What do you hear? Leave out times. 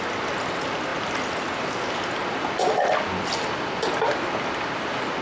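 Nitro glow fuel being squeezed from a plastic fuel bottle into an RC truck's fuel tank: faint pouring.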